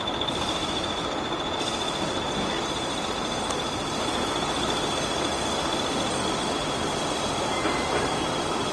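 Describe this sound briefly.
Class 20 diesel-electric locomotive approaching slowly, its engine running with a steady high whistle that slowly falls in pitch over the dense running noise.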